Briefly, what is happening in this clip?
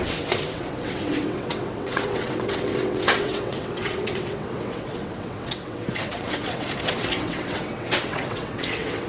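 Red spray rose stems and foliage rustling and snapping as they are handled and pushed into floral foam: a string of short, sharp clicks and rustles.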